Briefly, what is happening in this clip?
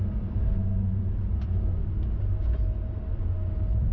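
Heavy diesel equipment engine running steadily, a continuous low rumble with a faint steady whine above it and a few light clicks.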